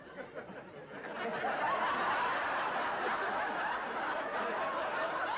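Studio audience laughing, quieter at first, then swelling into loud, sustained laughter about one and a half seconds in.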